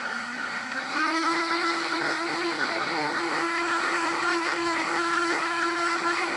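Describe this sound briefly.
High-powered countertop blender motor switching on and blending a thin liquid soup.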